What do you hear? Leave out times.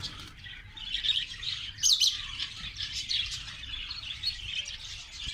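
A colony of budgerigars chattering and chirping together without pause, many birds at once. A few sharp knocks stand out now and then.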